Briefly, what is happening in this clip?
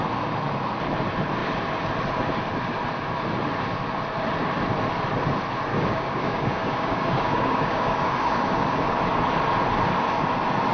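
MINI Cooper Convertible driving at a steady speed: engine and tyre drone with wind noise.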